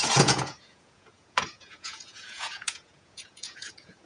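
Handling noise from a home theatre amplifier board on its wooden base being lifted out of the speaker cabinet: a rustling scrape at the start, then a few sharp clicks and light knocks from the board, its wiring and the workbench.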